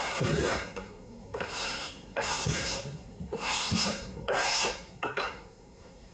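Chopped vegetables being scraped off a wooden cutting board into a glass bowl: about five short rasping scrapes, fading to quiet near the end.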